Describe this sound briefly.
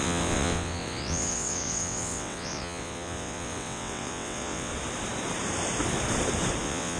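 Whitewater rapids rushing and crashing around a kayak, heard close up from a kayaker's head-mounted action camera.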